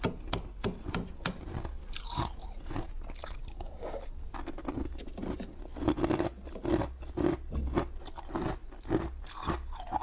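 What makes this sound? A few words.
freezer frost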